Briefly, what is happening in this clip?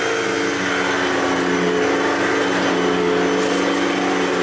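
Hoover Total Home Pet upright vacuum running steadily, its motor hum repeatedly dipping and recovering in pitch as it is worked back and forth over carpet, with a rushing of air over the hum.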